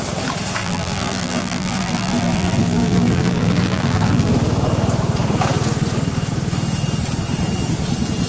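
Engine of a passing motor vehicle: a low, steady engine drone that grows louder to a peak about three and a half seconds in, then slowly fades.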